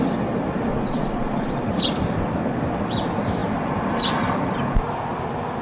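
Birds chirping: several short, high chirps that fall in pitch, the clearest three about two seconds apart, over a steady background hiss.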